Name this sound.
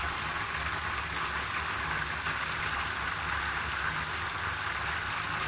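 water tap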